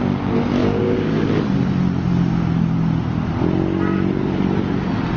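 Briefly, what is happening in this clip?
Roadside street ambience of passing traffic with people's voices.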